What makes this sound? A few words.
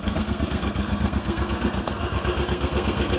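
motorcycle engine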